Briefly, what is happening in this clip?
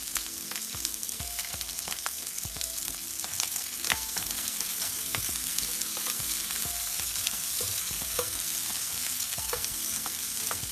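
Fresh shrimp and chopped spring onion sizzling steadily in hot cooking oil in a nonstick frying pan.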